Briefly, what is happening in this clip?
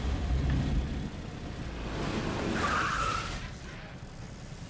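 An SUV driving up and braking hard.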